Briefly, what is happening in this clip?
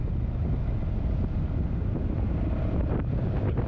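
Wind buffeting the microphone of a camera on a motor scooter riding at road speed, with the scooter's running noise underneath and a few stronger gusts.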